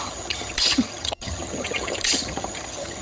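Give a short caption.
A few sharp wooden clacks as sticks are laid and knocked together to build a fire, over the steady rush of a shallow river.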